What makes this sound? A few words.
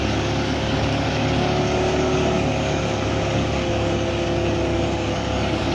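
rice thresher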